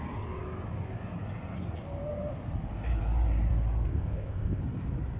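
Steady low rumble of road traffic and wind noise heard from a moving bicycle, swelling louder for about a second and a half around three seconds in.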